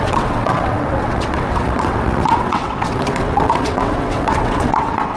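Rubber handball in a one-wall handball rally: sharp smacks as it is struck by hand and bounces off the concrete wall and court, about nine at uneven intervals.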